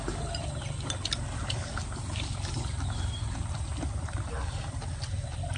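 Hotpot broth simmering in a steel pot on a portable gas stove, with a few light clicks of chopsticks and ladle against the pot over a steady low rumble.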